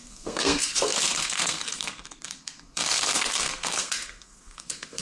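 Clear plastic bags crinkling as bagged Japanese curry bread pastries are handled and set down on a table. The crinkling comes in two bursts, about half a second in and about two and a half seconds in, with a few lighter rustles near the end.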